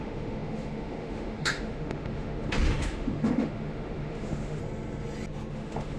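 Gas soldering torch burning steadily, with a few sharp knocks and clicks of metal tools on the workbench, the loudest about two and a half seconds in.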